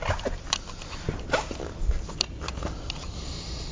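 Scattered clicks, knocks and rustling of a person climbing out of a car's driver's seat while holding the camera, with a short hiss near the end.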